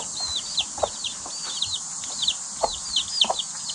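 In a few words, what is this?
chicken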